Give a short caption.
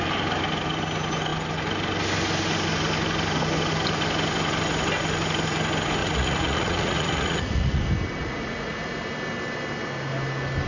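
Outdoor traffic noise with the low, steady running of bus engines; the hum shifts in pitch and level a few times.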